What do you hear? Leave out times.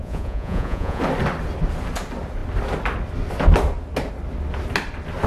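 Two people sparring at chi sau (Wing Chun sticky hands): irregular thumps and slaps from feet stepping and stamping on a wooden floor and arms and hands striking and brushing, with clothing rustling.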